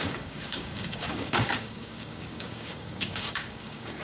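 Scattered light clicks and knocks from a salad dressing bottle being handled at the kitchen counter, with one sharper knock about one and a half seconds in.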